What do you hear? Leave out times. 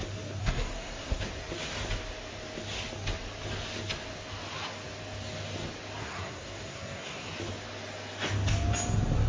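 Canister vacuum cleaner running with a steady whining hiss as its hose nozzle is worked over fabric sofa cushions, with scattered light knocks from the nozzle.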